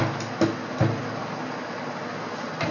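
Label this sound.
air rifle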